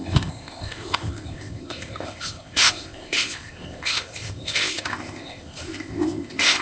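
Domestic cat gnawing and crunching on a chicken drumstick bone: irregular sharp crunching clicks, the loudest about three seconds in.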